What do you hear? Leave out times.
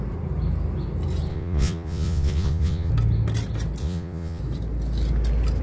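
Litter tongs clinking and scraping against a concrete drain channel as leaves and debris are picked out, in irregular short clicks over a low steady rumble.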